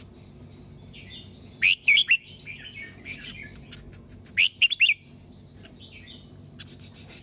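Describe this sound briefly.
Red-whiskered bulbul singing in a cage.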